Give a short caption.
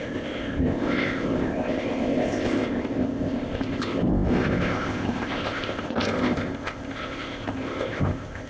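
Mountain bike rolling down a dirt trail: tyres rumbling over the ground and the bike rattling over bumps.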